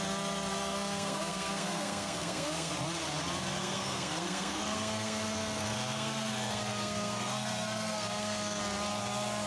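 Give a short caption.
Gasoline carving chainsaws running and cutting into a log, engine pitch rising and falling as the throttle and cutting load change, with more than one saw going at once.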